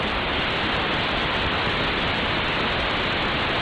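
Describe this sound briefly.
Steady, loud rush of wind over a motorcycle-mounted action camera's microphone at motorway speed. It is an even hiss with no engine note standing out.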